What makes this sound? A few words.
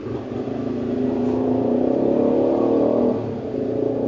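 motor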